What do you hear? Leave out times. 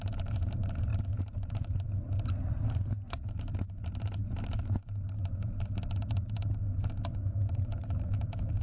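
Steady low rumble of wind and trail noise on a handlebar-mounted camera as a bicycle is towed fast along a dirt trail, with frequent clicks and rattles from the bike jolting over the rough ground.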